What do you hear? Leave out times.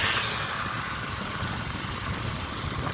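A vehicle on the move: its engine runs steadily under wind rushing and buffeting irregularly on the microphone.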